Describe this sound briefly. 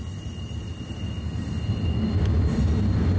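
Double-stack intermodal container train rolling past, its well cars' wheels giving a steady low rumble on the rails.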